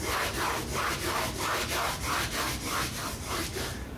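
Eraser rubbing chalk off a blackboard in quick back-and-forth strokes, about three a second, faint and growing fainter toward the end.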